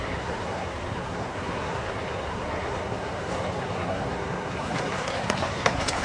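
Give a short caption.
Creek water running steadily over riffles.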